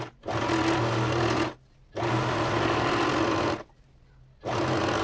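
Domestic electric sewing machine stitching, running in stretches of about a second and a half and stopping briefly twice as the hem is sewn.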